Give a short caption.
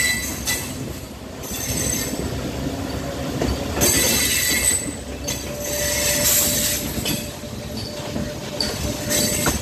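Class S11 express diesel multiple unit running along the track, heard at the open carriage side: a steady rumble and clatter of wheels on rails, broken by repeated short spells of high-pitched wheel squeal as it runs over curves and points.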